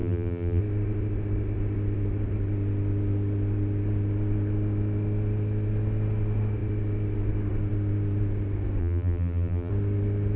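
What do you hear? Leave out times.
Honda CBR600's inline-four engine running at a steady cruising pitch, heard from the rider's helmet.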